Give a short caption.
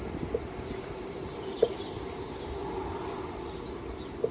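Garden ambience: a steady low background rumble with faint, scattered chirps of small wild birds. A few sharp taps stand out.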